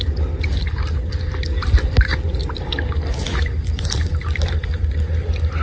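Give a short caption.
Shallow muddy water sloshing as an iron crowbar is worked into a submerged bank to dig out a crab burrow.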